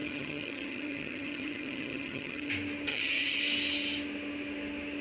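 Interior running sound of an LVS-86 tram: a steady electrical hum with a low tone. About two and a half seconds in there is a click, then a sudden loud hiss that lasts about a second and fades away.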